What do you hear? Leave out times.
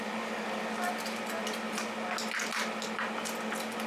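Steady low hum of running aquarium equipment, broken by a few short clusters of watery splashes and clicks.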